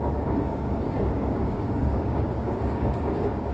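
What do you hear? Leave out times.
SMRT C151 metro train with GTO chopper traction, heard from inside the car: a steady rumble of wheels on rail with a faint motor whine.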